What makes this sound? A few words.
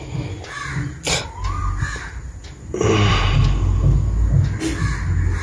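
bird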